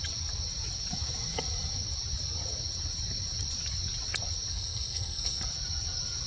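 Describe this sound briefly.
Steady, high-pitched insect chorus, with a low rumble underneath.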